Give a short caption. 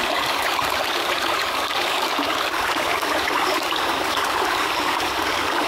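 Shallow rocky stream running and burbling, a steady faint sound of flowing water throughout.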